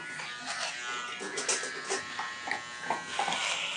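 Cordless electric personal hair trimmer buzzing steadily as it clips a Labrador's coat, with a few faint clicks scattered through.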